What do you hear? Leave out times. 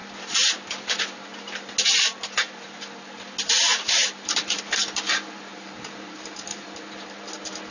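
Workshop handling sounds: scattered clicks and knocks of metal parts and tools.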